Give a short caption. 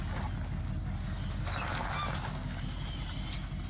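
A four-wheel drive's engine runs at low revs as it tows a loaded off-road camper trailer down a rocky track, with occasional knocks and crunches from the wheels and trailer over the rock. The engine drone fades slowly as the rig moves away.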